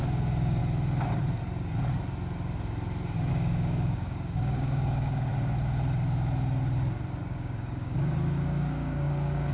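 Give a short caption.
Engine of a 2024 Agrotk KRT232 stand-on mini track loader running steadily while it is driven and its bucket worked.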